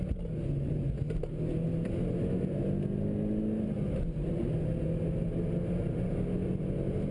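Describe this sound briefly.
Vauxhall Corsa VXR's 1.6-litre turbocharged four-cylinder engine, heard from inside the cabin over road and tyre noise, pulling hard.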